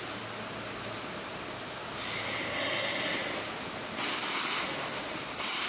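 A person breathing audibly in a small quiet space, three breaths about a second and a half apart in the second half, over faint background hiss.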